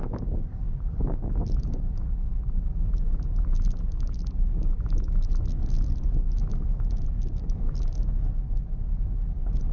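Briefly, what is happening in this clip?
Car driving along an unpaved dirt track, heard from inside the cabin: a steady low engine and road rumble with frequent short knocks and rattles from the uneven surface.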